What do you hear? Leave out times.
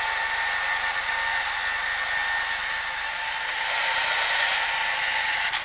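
Small electric drive motor and gears of a vintage Nikko radio-controlled truck whining steadily as it runs.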